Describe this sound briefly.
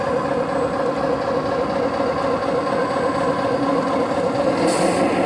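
Radio-controlled model excavator's motors running with a steady whine as the boom swings and the bucket lowers.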